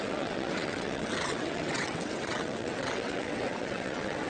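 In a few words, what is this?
horse hooves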